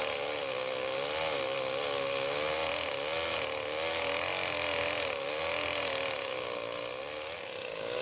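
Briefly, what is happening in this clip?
Two-stroke chainsaw running under load in a chainsaw mill, ripping a large log lengthwise. Its engine note wavers steadily as the chain bites.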